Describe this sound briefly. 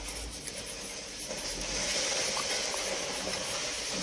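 Hand scraping and scratching at lead-acid battery posts and terminal clamps, irregular short strokes and clicks, to scrape off corrosion and grime. Swells of hissing come and go between the bouts of scraping.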